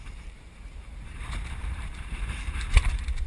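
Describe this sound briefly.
Low rumble of wind on a body-mounted action camera's microphone during a sailboat mast climb, with scattered knocks and rubbing of hands and gear against the mast and sail cover.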